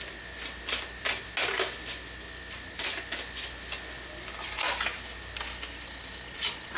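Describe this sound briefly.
Tarot cards being handled as a clarifier card is drawn from the deck: a scattering of short crisp card snaps and flicks.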